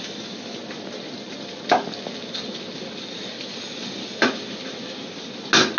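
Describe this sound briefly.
Wooden spoon stirring chicken gizzard curry in a non-stick frying pan and knocking against the pan.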